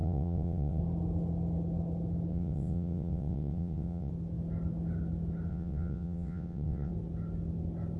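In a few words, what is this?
bird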